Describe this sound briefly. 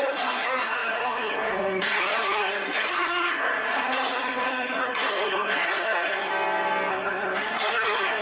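Church bells ringing a distesa (full swing): the eight-bell concert in C cast by Pasquale Mazzola in 1879, striking thick and fast with each stroke ringing on into the next.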